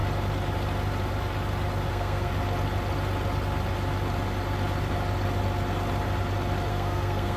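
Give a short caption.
Farm tractor engine running steadily while driving down the road, heard from on board.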